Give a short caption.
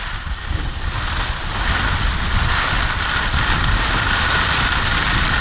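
Skis sliding over snow, with wind rumbling on the microphone.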